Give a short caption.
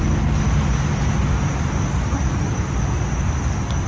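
An engine running steadily with a low rumble, with a thin steady high-pitched tone behind it.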